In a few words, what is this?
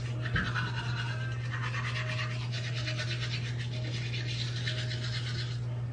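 toothbrush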